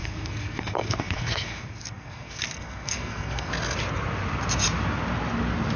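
Arugula being picked by hand: a quick run of sharp snaps about half a second in, then faint rustling of leaves over a steady outdoor background noise.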